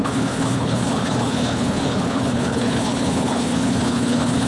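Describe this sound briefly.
Hydraulic slide-out system of a motorhome running with a steady hum while the full-wall sofa-and-wardrobe slide room extends.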